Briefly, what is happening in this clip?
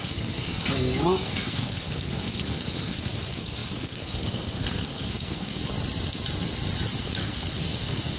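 Chopped garlic and sliced onion sizzling as they fry in a nonstick pan, stirred with a spatula.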